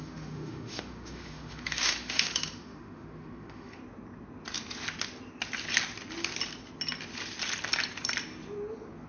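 Plastic ballpoint pens clicking and clattering against each other and the hard tile floor as they are handled and set down, in several short bursts of clicks.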